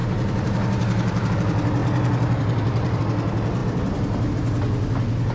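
Diesel locomotive's engine running with a steady low throb as it hauls a passenger train past at close range, loudest about two seconds in as the locomotive goes by.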